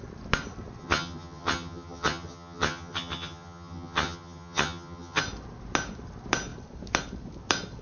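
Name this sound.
hammer and anvil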